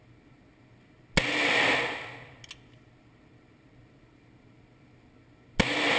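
Two handgun shots about four and a half seconds apart, each echoing for about a second through an indoor range, with a faint tick about a second after each.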